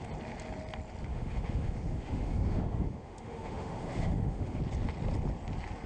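Mountain bike coasting fast down a gravel single-track trail: wind buffeting the microphone over the rumble of the tyres, coming in surges, with a few small clicks and rattles from the bike.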